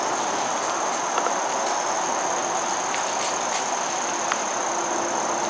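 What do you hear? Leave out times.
Steady high-pitched insect chorus in woodland, unbroken throughout, with a few faint sharp clicks.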